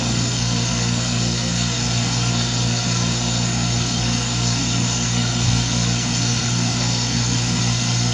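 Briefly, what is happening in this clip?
Water well system running while the submersible pump fills the pressure tank: a steady low hum with an even hiss of water pushing through the pipes as the pressure builds toward cut-off.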